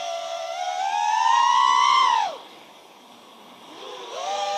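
Brushless motors and propellers of a 6S FPV freestyle quadcopter (iFlight XING X2208 1800KV) whining. The pitch climbs as the throttle is pushed up, then falls sharply about two and a half seconds in as the throttle is chopped for a dive toward the grass. It stays quiet for about a second and a half, and the whine rises again near the end as the throttle comes back on to pull out.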